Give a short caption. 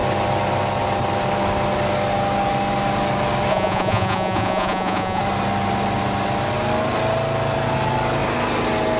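A 1973 Caravelle fishing boat's rebuilt engine running steadily at low cruising revs while still warming up, heard from inside the wheelhouse over a steady rush of water and wind noise.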